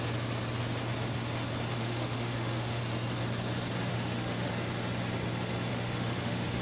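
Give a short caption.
Single-engine light aircraft in level flight, heard from inside the cockpit: a steady low engine and propeller drone over a broad hiss of airflow, unchanging throughout.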